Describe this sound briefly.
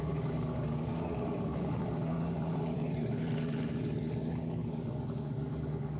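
Turbocharged LS V8 drag car's engine running with a steady note.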